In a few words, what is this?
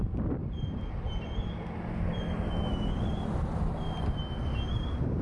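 freight train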